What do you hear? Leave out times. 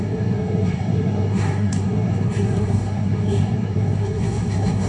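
Knife and fork clinking and scraping on a ceramic plate while cutting steak.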